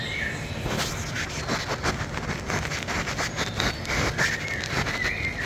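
Birdsong played through a TV speaker: short whistled notes at the start and again in the last second and a half, over rustling and scattered clicks.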